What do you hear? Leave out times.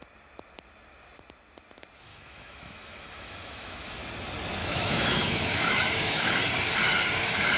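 DB class 442 Talent 2 electric multiple unit approaching and passing at speed.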